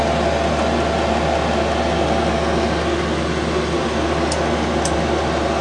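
5 kW diesel air parking heater running normally: an even blower rush with a steady hum. Two faint clicks a little past halfway come from a multimeter's dial and buttons.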